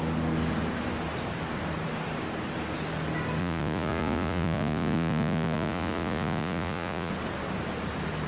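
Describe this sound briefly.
Steady outdoor background hiss.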